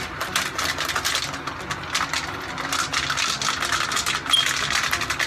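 Capped plastic Diet Coke bottle being shaken hard, with rapid, irregular clicks and rattles of the plastic and its fizzing contents.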